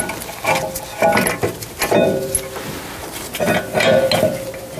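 Steel caliper bracket bolts clinking against the rear brake caliper bracket and knuckle as they are threaded in by hand. A handful of irregular sharp metal clinks, several with a short ring.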